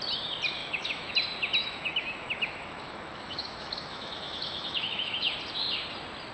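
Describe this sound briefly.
Songbirds singing: rapid, high chirps and trills in near-continuous phrases, broken by a few short lulls.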